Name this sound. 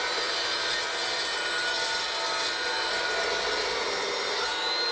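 chop saw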